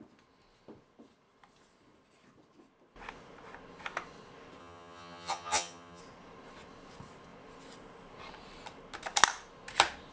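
Sharp mechanical clicks and snaps from an ARP9 gel ball blaster being handled, with its ejection-port dust cover worked by hand. There are a few faint clicks first, then clusters of louder clicks, the loudest near the end over a low steady room hiss.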